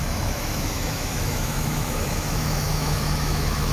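MAN TGX 41.540 truck's inline-six diesel engine idling, a steady low hum under an even hiss, with a steady low tone coming in about halfway through.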